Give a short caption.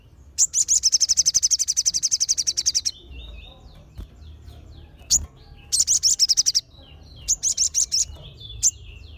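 Male olive-backed sunbird (sogon) singing in full voice.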